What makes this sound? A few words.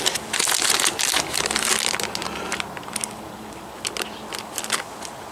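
plastic bag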